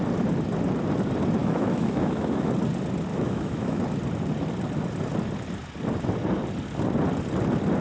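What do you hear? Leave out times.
Vintage tractor engines running steadily under load as they pull ploughs across the field.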